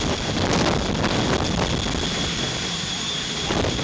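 Jet engine of a jet-powered drag vehicle running on the strip with afterburner flame: a loud, steady rush with a high whine held over it.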